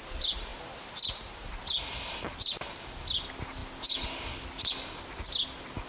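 A songbird repeating a short, high, falling chirp, about ten times at an even pace, over a faint low background rumble.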